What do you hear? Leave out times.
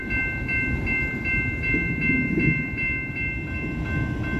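Freight train of autorack cars rolling past, a continuous rumble of wheels on the rails, with a steady high ringing over it from the grade-crossing warning bell.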